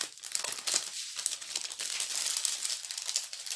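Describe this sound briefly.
Small plastic bags of diamond-painting drills crinkling and rustling as they are handled and packed back into the kit's packet, a continuous run of crackles.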